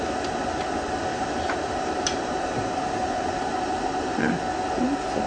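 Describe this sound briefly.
Steady machine hum and hiss with a constant mid-pitched tone, fan-like, with a few faint ticks over it.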